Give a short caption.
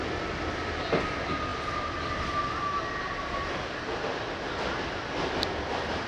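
An R68 New York City Subway car running, heard from inside the car: a steady rumble with rail clatter.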